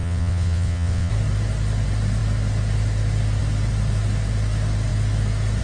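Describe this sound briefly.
Steady low hum throughout.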